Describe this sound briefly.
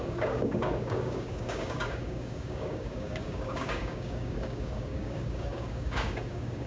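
Bowling alley ambience: a steady low rumble of lane machinery and rolling balls.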